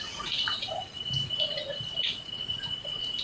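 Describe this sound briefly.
Potato sticks bubbling and crackling in hot oil in a wok, with scattered pops, during the first light fry of double-fried French fries. The metal wire strainer scooping them out adds a few sharp clicks.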